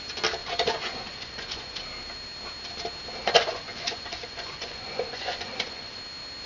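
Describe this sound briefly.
A spatula scraping ketchup out of a glass measuring cup into a saucepan, with groups of quick clicking taps against the glass and the pot rim.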